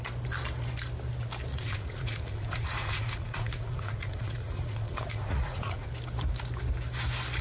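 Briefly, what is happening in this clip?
Small dog eating soft food from a paper plate: irregular wet chewing and smacking clicks, over a steady low hum.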